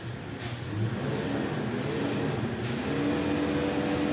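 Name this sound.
forklift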